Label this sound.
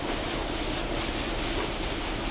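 diesel train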